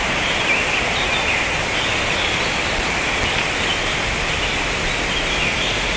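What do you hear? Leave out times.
Steady forest-background hiss from an outdoor nest camera.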